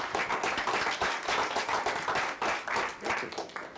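Audience applauding: many hands clapping together, tapering off near the end.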